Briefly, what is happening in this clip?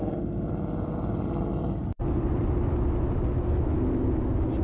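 A V8 performance car with a 10-speed automatic accelerating hard at full throttle, its engine pitch climbing through the gears as speed builds from about 60 to over 130 mph. It is heard from inside the car under heavy wind and road noise.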